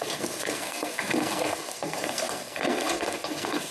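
Wooden spatula stirring clams and other shellfish in an enamel pot, the shells clicking and scraping against each other and the pot over a steady sizzle of soy sauce. The loudest strokes come a little over a second in and again near three seconds.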